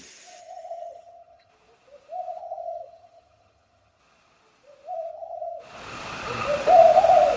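Five hollow hooting notes, each about a second long and at nearly the same pitch, spaced unevenly. A steady hiss comes in under them from about five and a half seconds in.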